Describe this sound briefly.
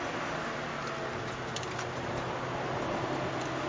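Suzuki Swift Sport's four-cylinder engine heard from inside the cabin under acceleration, over wind and road noise.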